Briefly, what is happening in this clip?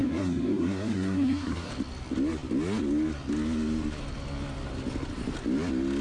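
Yamaha two-stroke dirt bike engine revving hard and backing off again and again.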